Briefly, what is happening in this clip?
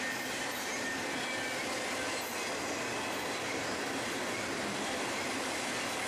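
Double-stack container freight train's cars rolling past at speed: a loud, steady rush of steel wheels on rail.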